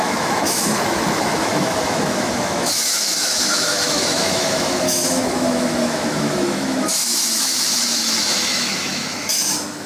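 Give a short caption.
Electric multiple unit passenger train running along the platform, rumbling on the rails.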